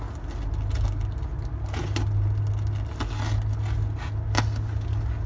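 A knife cutting open plastic packaging: crackling and scraping, with a few sharp clicks and ticks scattered through.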